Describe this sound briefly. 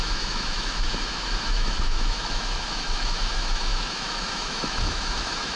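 Water rushing over the boulders of a small mountain creek: a steady hiss from its cascades.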